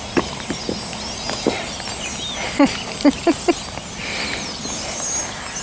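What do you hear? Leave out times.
Hooves of an American Mammoth Jack donkey under saddle: a handful of scattered knocks as it steps across a low wooden platform.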